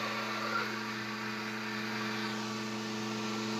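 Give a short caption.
Walita Master Pro blender motor running steadily at high speed, blending a thick batter of whole jabuticaba fruit, seeds included, with oil, eggs and sugar.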